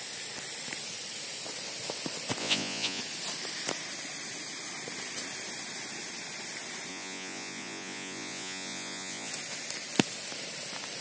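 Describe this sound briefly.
Pot of water heating on an Esbit solid-fuel stove: a steady hiss.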